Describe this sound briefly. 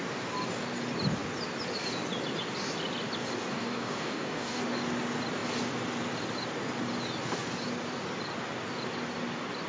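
Open-field ambience: an insect buzz that comes and goes, over a rapid, high, steady insect chirping.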